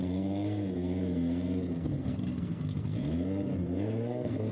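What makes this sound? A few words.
car engine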